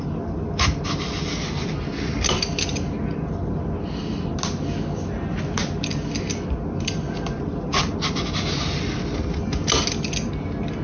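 Vegetable peeler drawn lengthwise along a raw zucchini, shaving off thin ribbons: repeated crisp scraping strokes, each lasting about a second, with sharp clicks and light knocks as the blade catches and is set down between strokes.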